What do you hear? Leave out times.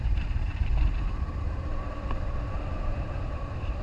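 A 2001 BMW F650GS Dakar motorcycle's single-cylinder engine running on the move under heavy wind noise and low rumble on the camera microphone.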